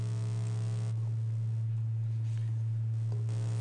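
Steady low electrical hum on the sound system, briefly buzzier in the first second and again near the end.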